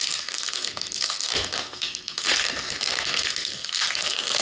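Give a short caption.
Foil wrapper of a Pokémon trading card booster pack crinkling and tearing as it is ripped open by hand, a dense run of crackles.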